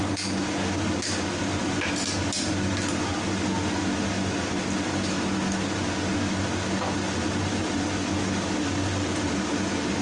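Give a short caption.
Metal ladle stirring beans curry in a pressure cooker pot, with scattered clinks and scrapes of the ladle against the metal pot over a steady low hum.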